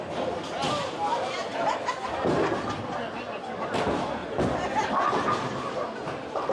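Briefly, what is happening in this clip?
Bowling alley din: background voices with several sharp thuds and crashes of bowling balls and pins on the lanes.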